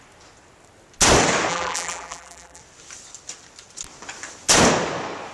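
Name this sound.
rifle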